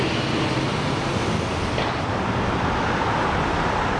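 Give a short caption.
Outdoor city street ambience.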